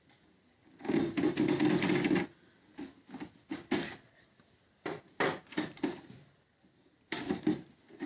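Hands handling the plastic body of an Epson L3110 ink tank printer: about a second and a half of scraping and rattling, then several short groups of plastic clicks and knocks as its lid and ink tank cover are worked.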